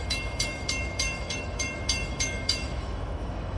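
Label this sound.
crossing bell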